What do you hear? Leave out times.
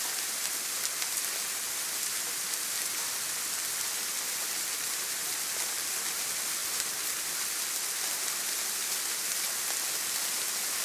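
Soft rain falling steadily, an even, unbroken hiss of drops that is brightest in the high end.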